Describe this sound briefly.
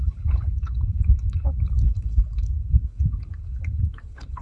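Water lapping and dripping around a moving canoe: many small scattered splashes and drips over a steady low rumble.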